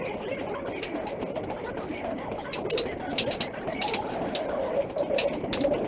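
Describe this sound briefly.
Scattered clicks and taps from a metal coffee-table frame and its packaging being handled during assembly, over a continuous wavering mid-pitched background sound.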